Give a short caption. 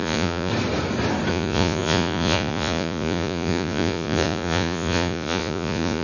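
Freight train of hopper wagons rolling past close by: a steady rumble of wheels on rail with many sharp clicks as the wheels cross the rail joints.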